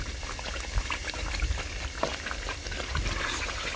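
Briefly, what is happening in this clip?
Thick poppy-seed halwa sizzling and crackling in ghee in an aluminium pot as a wooden spatula stirs and scrapes through it, a steady scatter of small pops. The milk has almost cooked off and the ghee is starting to separate, the last stage before the halwa is done.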